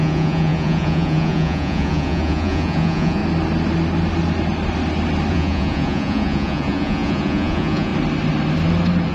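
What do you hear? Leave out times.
Komatsu D68ESS bulldozer's diesel engine running steadily with a low, even hum as the dozer works.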